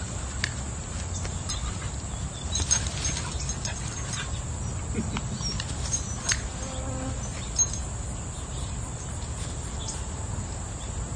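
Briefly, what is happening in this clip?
Puppies scuffling and play-wrestling on grass.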